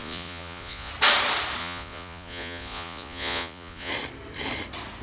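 Chopsticks tossing noodles in a ceramic bowl, with several short hissing bursts. The loudest burst comes about a second in and lasts under a second.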